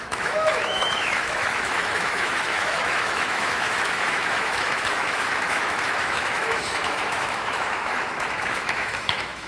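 An audience applauding steadily for about nine seconds, fading away just before the end, with a brief call from a voice about half a second in.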